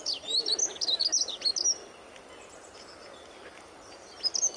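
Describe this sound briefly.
Dunnock singing.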